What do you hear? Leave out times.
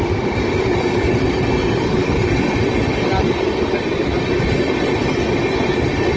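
Coaches of an Indian Railways express passenger train passing close by at speed: a steady, unbroken rumble and rattle of wheels on rails, with a faint high whine above it.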